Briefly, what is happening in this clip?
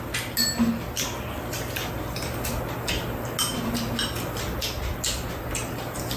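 Metal spoons and chopsticks clicking and scraping against ceramic bowls as two people eat.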